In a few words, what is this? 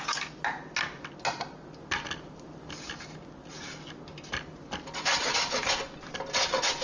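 grater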